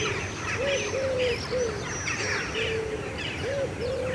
Soundscapes > Urban
Jackdaws, swifts, sparows pigeons and other birds at the evening in Rostrenen. Birds are flying aroud in a large place. Some cars and other anthropic sounds.